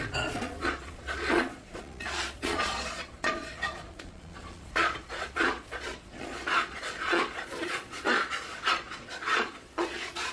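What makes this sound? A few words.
stirring spoon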